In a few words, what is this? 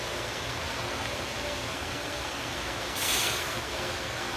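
breathing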